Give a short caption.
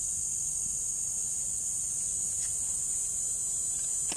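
Steady, high-pitched chorus of insects.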